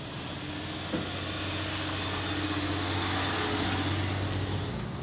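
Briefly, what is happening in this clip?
1999 Ford Ranger driving slowly past, its engine running under load as it pulls a gooseneck trailer carrying a full-size pickup, with tyre and road noise. The engine hum grows a little louder.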